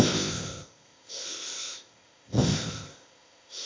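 A man breathing deeply and rhythmically close to the microphone, yoga-style: softer hissing breaths alternate with stronger, fuller breaths, about one cycle every two and a half seconds.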